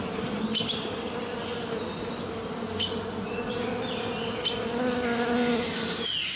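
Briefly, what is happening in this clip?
Honeybee buzzing in a steady hum, broken by a few short sharp ticks.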